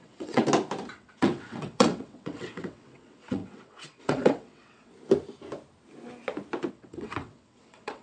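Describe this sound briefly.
Small metal loaf pans clanking and knocking irregularly as a baby handles and bangs them against a plastic toy kitchen and the floor.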